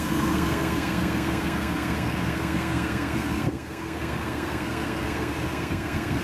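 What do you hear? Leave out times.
Cincinnati mechanical plate shear running with its electric drive motor and flywheel turning: a loud, steady machine hum.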